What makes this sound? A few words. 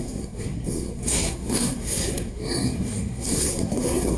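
hand rustling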